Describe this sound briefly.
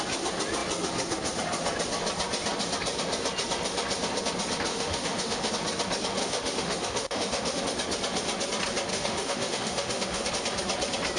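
Two-foot-gauge train running along the track with a steady rattle and rumble.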